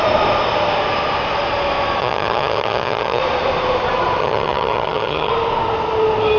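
Nagoya Municipal Subway N3000-series train heard from inside the passenger car: running rumble under a traction-motor whine that falls steadily in pitch as the train slows.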